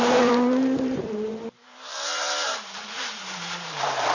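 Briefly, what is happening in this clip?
Rally cars driven flat out on a stage, one pass after another: the engines rev hard, drop at each gear change and climb again as each car comes by. The first is a Škoda Fabia S2000.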